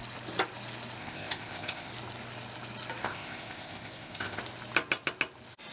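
A pot of thick ground-beef-and-bean chili sizzling on the stove while a wooden spoon stirs it, with occasional sharp knocks of the spoon against the pot and a quick run of knocks about five seconds in.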